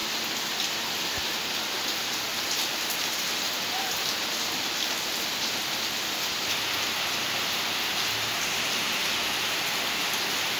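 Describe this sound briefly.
Steady rain falling, with scattered drops ticking on hard surfaces.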